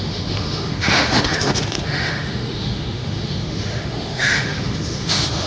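Outdoor background noise with a few short, harsh bird calls, a cluster about half a second in and single ones near the end.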